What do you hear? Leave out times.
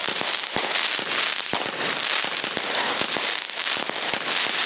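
16-shot consumer firework cakes firing: a rapid run of sharp shots and bursts over dense crackling.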